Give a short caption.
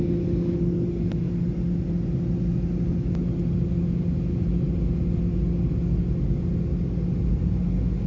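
Jet airliner cabin noise during descent: the turbofan engines' steady drone and rumble, with two steady low hums.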